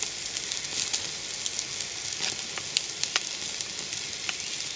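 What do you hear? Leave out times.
Pork sizzling on a grill rack over an open wood fire.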